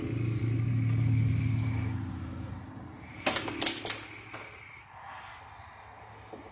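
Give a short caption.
Hand wire strippers snapping and clicking on copper house wire.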